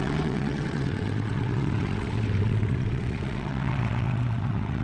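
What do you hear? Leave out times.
Swearingen SA227-TT Merlin twin turboprop landing.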